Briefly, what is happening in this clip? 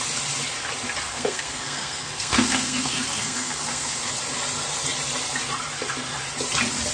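Bathroom sink tap running steadily while the face is rinsed off after a shave.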